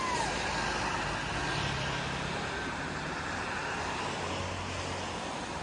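Scania double-decker coach passing close by, its diesel engine running with a steady low hum over tyre and traffic noise. A brief whine rises and falls near the start.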